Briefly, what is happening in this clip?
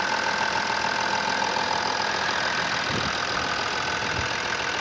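Audi 3.0 V6 TDI turbodiesel engine idling steadily.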